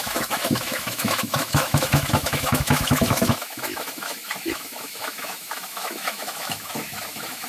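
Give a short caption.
Several pigs eating green feed from a wooden trough: a dense, irregular run of chomping and slurping clicks.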